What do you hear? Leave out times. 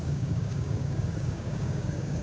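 A motor engine running steadily.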